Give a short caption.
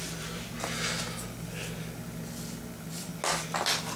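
Handling noises from a padded, bent steel bar and a marker pen on a wooden board.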